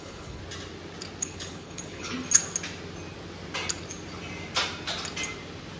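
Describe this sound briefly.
Scattered light metallic clinks and clicks, typical of dumbbells and weight plates being handled in a gym, over a steady low hum.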